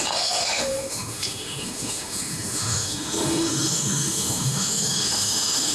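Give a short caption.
Curry sizzling in a miniature iron kadai over a small wood fire, with a metal spoon clinking sharply against the pan and plate several times as fried fish is spooned in.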